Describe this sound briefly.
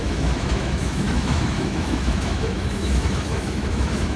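Empty coal train's hopper cars rolling past: a steady rumble of steel wheels on the rails with repeated clacking over the joints.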